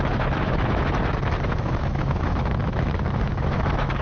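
Steady wind buffeting the microphone on a small open boat under way, with a low, steady drone underneath.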